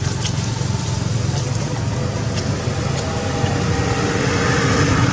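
Steady low outdoor background rumble with a few faint clicks.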